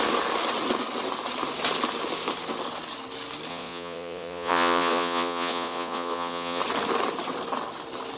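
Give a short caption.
Bissell PowerForce Helix Turbo upright vacuum running on carpet, its motor giving a steady whine with a rushing suction noise. Several times the rushing noise swells and the whine briefly dips in pitch as the head is pushed forward over the carpet and onto a pile of lint and debris.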